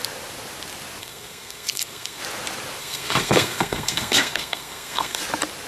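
A cat playing, with scattered light taps, knocks and rustles, busiest from about two and a half to four seconds in.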